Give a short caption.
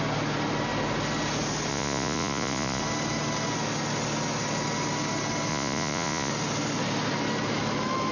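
Cessna 180's Continental O-470 six-cylinder engine and propeller running steadily in cruise, heard from inside the cockpit.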